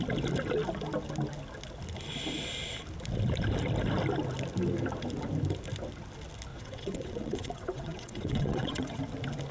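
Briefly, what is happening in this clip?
Scuba diver breathing through a regulator underwater.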